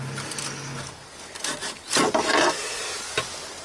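Hand work on a truck's dashboard panel being unscrewed and worked loose: short rasping scrapes and rubbing, loudest a little past halfway, and a single click near the end. A low steady hum stops about a second in.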